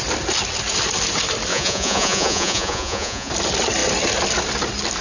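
Stock RC Ford F450 scale truck with its brushed motor running, the drivetrain and tyres making a continuous rough, crackling noise.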